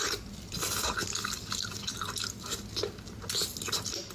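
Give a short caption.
Close-miked biting and chewing as a person gnaws meat off braised pork rib bones.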